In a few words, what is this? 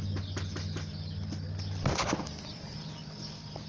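motor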